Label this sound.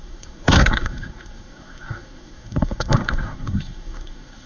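speargun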